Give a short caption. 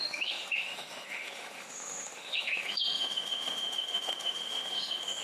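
Common nightingale singing a run of varied phrases: rapid trills and clicks, and long held whistles. Under it is the steady hiss of rain falling on foliage.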